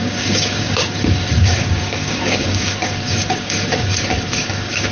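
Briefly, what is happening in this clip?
Scattered light clicks and taps of painting supplies being handled at a ceramic plate palette as a jar of white gouache is closed and moved away.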